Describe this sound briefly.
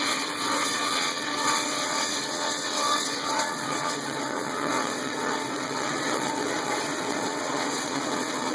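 Belt-driven Klotz lathe running steadily while turning a wooden axe handle: a steady hum under a continuous rasp of the cutter on the wood.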